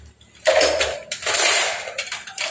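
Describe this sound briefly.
Plastic and metal welding accessories clattering and rattling as they are handled: a quiet start.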